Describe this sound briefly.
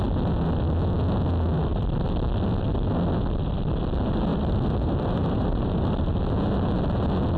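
Blade 350 QX quadcopter's electric motors and propellers heard from its own onboard camera: a loud, steady buzz whose low hum shifts up and down in pitch now and then as the motors adjust.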